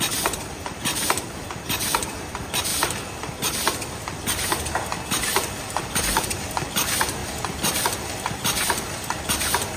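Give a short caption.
WT22 double-wall paper cup machine running at production speed, its rotating turret and forming stations indexing with an even, quick rhythm of sharp mechanical clacks.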